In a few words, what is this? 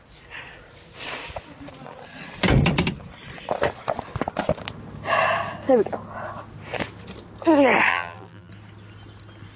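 phone handling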